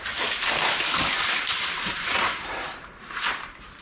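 Rubber gloves being pulled onto the hands: rustling and crinkling, with a few short, sharp snaps.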